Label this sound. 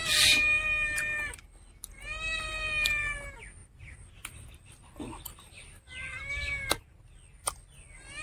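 cat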